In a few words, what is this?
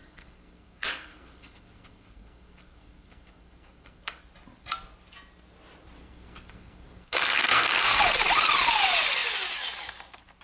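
hammer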